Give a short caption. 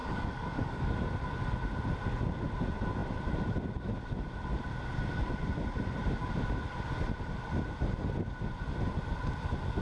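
Wind buffeting the microphone of a camera on a road bike moving at racing speed, with a steady high two-note whine running throughout.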